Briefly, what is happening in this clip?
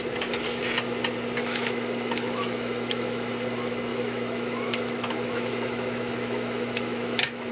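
Industrial sewing machine's motor running with a steady hum.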